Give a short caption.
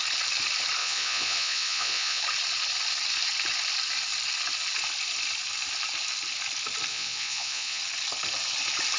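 A whole fish shallow-frying in a little oil in a nonstick pan.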